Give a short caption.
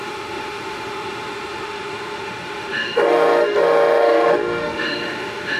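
Train running along the track with a steady rumble of wheels on rail and some held ringing tones.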